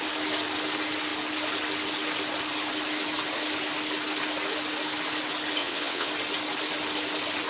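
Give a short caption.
Water from a Gold Cube gold concentrator pouring steadily off its trays into a plastic tub, over the steady hum of the small pump that recirculates the water.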